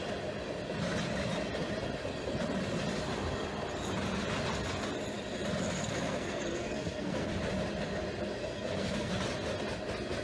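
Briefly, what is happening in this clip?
Freight train of loaded tank cars rolling past close by: steady rumble of wheels on rail with a regular clickety-clack as the trucks cross rail joints, and a steady ringing tone from the wheels underneath.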